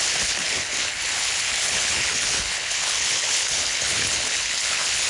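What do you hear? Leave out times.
Thin plastic bag crinkled and rustled close to the microphone.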